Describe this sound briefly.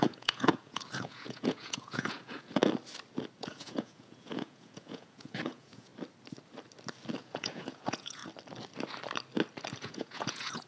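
Close-miked crunching bites and chewing of a hard grey block, with many sharp, irregular crunches.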